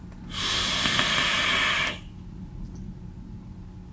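Vape draw: air hissing through an e-cigarette's rebuildable dripping atomizer in one steady pull of about a second and a half, starting about half a second in.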